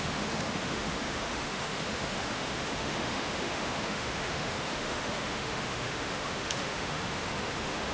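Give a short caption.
Steady rush of a shallow river running over rocks. Two short sharp clicks sound over it.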